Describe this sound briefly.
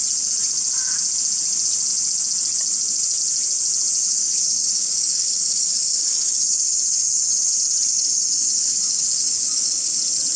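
A loud, steady chorus of insects shrilling without a break, high-pitched and unchanging throughout.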